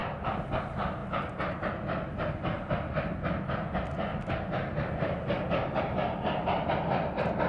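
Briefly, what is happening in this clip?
Freight train passing close with the 2-8-0 Consolidation steam locomotive working hard as a rear-end helper: steady rumble and wheel clatter of the cars.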